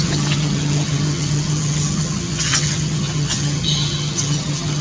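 A steady low engine hum, like a motor vehicle running nearby, with a few faint clicks and a short high chirp about four seconds in.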